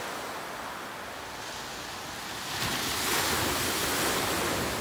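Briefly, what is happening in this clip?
Sea waves breaking and washing up the shore.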